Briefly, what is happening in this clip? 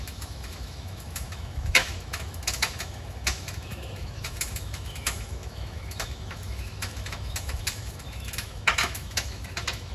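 Case steam traction engine standing fired up, smoke at the stack: a low rumble with many irregular sharp clicks and ticks, a few of them louder.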